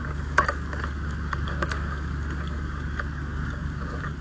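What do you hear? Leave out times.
An engine running steadily with a low hum.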